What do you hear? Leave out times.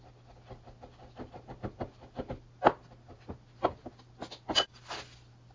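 A chef's knife chopping boiled egg whites on a wooden cutting board: quick, irregular knocks of the blade on the board.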